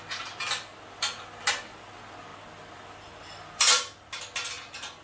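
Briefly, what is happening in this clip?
Metal clinks and clatter of bolts, hardware and a hand tool against a steel sewing-machine stand as it is bolted together: scattered sharp ticks.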